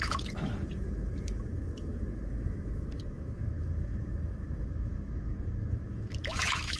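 Steady low rumble on a fishing boat with a faint hum above it, a few light clicks, and a short louder burst of noise near the end.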